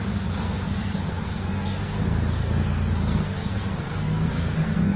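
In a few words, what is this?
rumble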